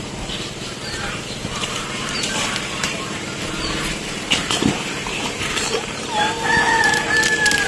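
A rooster crowing once, a drawn-out call of about a second and a half near the end, with a single sharp tap a little before it.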